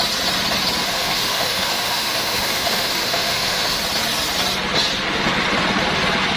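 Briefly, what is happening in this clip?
Home-built circular saw bench, belt-driven by a stationary engine, running steadily while the blade rips a coconut-wood plank. The high cutting hiss dips briefly a few times over the steady engine hum.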